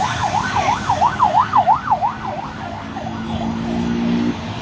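A siren wailing in a fast up-and-down yelp, about two to three sweeps a second, loudest early and fading away around three and a half seconds in. A lower steady tone, like a held horn, sounds for about a second and a half near the end.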